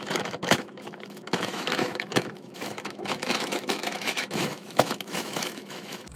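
Brown paper takeout bag and clear plastic food bags rustling and crinkling as they are handled and unpacked, with a few sharper snaps of plastic.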